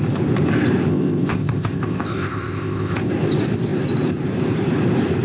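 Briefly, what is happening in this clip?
Wind rumbling on the microphone outdoors.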